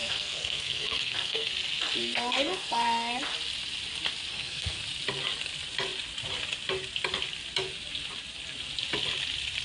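Butter garlic shrimp sizzling in a small non-stick frying pan, with a spoon clicking and scraping against the pan as it is stirred. The clicks come several times in the second half.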